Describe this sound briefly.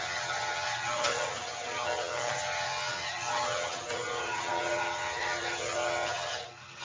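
Corded electric hair clippers buzzing steadily as they cut through short hair on a head.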